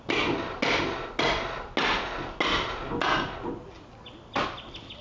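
Seven sharp chopping knocks from butchery work on a hanging carcass, about one every half-second with a longer pause before the last.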